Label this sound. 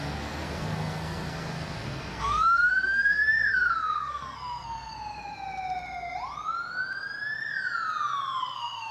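fire engine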